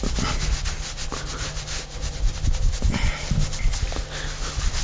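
A towel rubbing briskly over wet hair close to the microphone: a continuous scratchy rustle, with a few soft low thumps about two to three seconds in.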